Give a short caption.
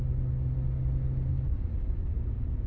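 Car engine and road noise heard from inside the moving car's cabin.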